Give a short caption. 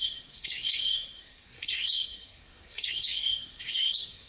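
A flowerpecker (chim sâu đầu đỏ) calling over and over.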